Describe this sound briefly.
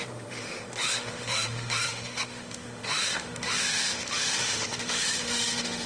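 Toy remote-control ATV driven in short stop-start bursts over packed snow: its small electric motor whirring up in brief rising spurts, with scraping and crunching on the snow.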